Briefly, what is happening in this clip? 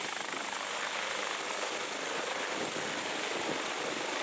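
Fire-brigade rescue helicopter's turbines and rotor running at take-off power as it lifts off the pad and climbs overhead.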